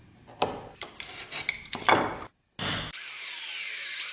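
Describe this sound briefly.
A few short scratches and knocks.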